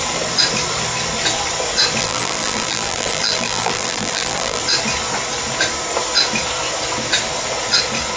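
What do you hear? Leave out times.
Stuart Twin Victoria model steam engine running on compressed air: a steady hiss with regular ticking from the engine.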